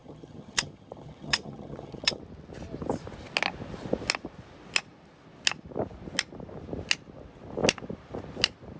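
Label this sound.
hammer and chisel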